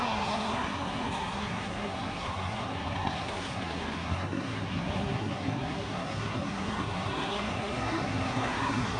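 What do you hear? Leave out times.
Sumitomo SH240 log loader's diesel engine and hydraulics working under load as it swings and lifts logs with its grapple, the pitch rising and falling over and over.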